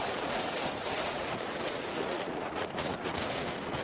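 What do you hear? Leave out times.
Sikorsky S-92 twin-turbine helicopter taxiing on the ground with its rotors turning: a steady rush of turbine and rotor noise. Wind buffets the microphone throughout.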